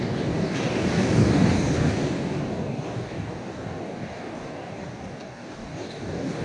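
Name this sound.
surf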